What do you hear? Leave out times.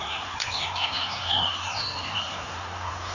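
Songbirds chirping over steady outdoor background noise, broken by a few sharp knocks.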